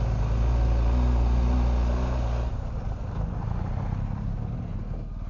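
BMW R1250GS boxer-twin engine running as the bike rides up a dirt trail, a steady low drone that drops in level about two and a half seconds in.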